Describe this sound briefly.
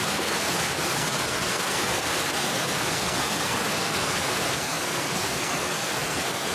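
Small waterfall splashing steadily into a shallow rock pool, an even rushing hiss.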